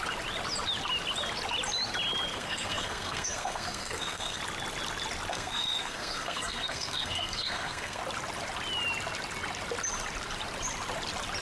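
Woodland ambience: scattered short bird chirps and calls over a steady soft hiss.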